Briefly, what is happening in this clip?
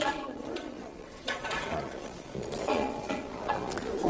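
Scattered clinks and knocks of a small sailing dinghy's metal fittings and aluminium spars as it is being rigged, with people talking over it.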